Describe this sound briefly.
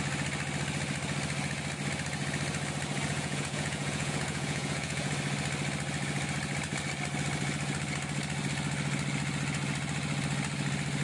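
Band sawmill running, its stationary engine turning the saw through V-belts with a steady hum.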